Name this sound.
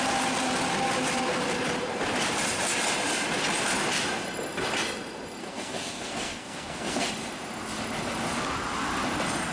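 diesel locomotive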